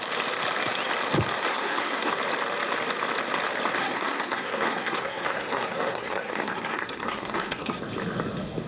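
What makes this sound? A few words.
crowd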